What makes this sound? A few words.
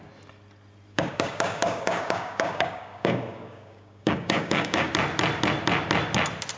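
mallet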